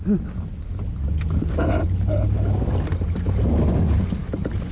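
Low, steady engine rumble that swells over the first four seconds and then eases off.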